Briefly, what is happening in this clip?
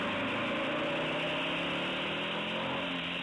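Motorcycle engine pulling uphill, its pitch rising and falling again and again as the rider accelerates, shifts and eases off for the bends. A heavy rush of wind noise on the microphone runs under it.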